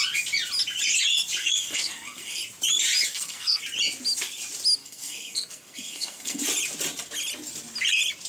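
Budgerigar nestlings giving short, high, squeaky cheeps, often several a second, with soft rustling from being handled.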